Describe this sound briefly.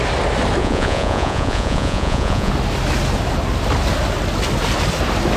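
Sea water rushing and splashing against the side of a moving boat, with heavy wind rumble on the microphone.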